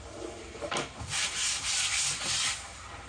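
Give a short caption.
Large sheets of leather being handled and slid over one another: dry rubbing and rustling in two longer stretches, with several sharp taps as the hides are lifted, moved and flapped down.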